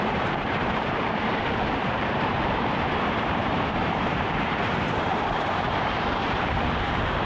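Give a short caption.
Jet airliner engines running: a steady loud rush.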